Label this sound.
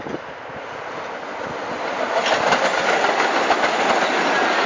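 subway train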